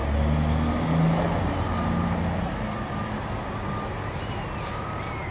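Semi truck's diesel engine running at low speed as the truck manoeuvres, with a reversing alarm beeping about once a second that fades out about halfway through.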